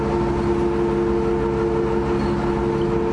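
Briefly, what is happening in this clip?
A 2000 Nova Bus LFS city bus running, heard from inside the cabin: a steady diesel engine and drivetrain drone with several whining tones, one of them pulsing on and off.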